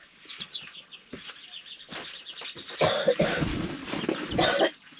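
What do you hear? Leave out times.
Small birds chirping and twittering.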